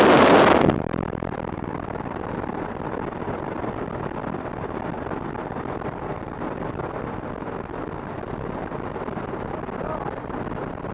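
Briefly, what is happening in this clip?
Jump-plane cabin noise through the open jump door: a steady rush of engine and slipstream.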